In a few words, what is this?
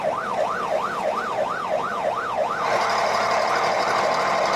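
siren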